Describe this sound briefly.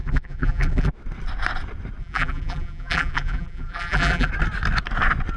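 Irregular scrapes and knocks of gloved hands and bodies crawling through wet mud and dirt.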